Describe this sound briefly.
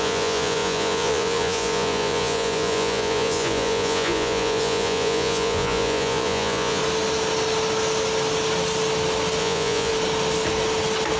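CNC router at work on a board: the spindle whines at one steady pitch over the even rushing of the dust extraction, with a few sharp clicks scattered through.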